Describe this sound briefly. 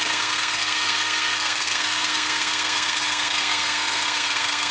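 Ultralight aircraft's pusher engine and propeller running steadily while taxiing.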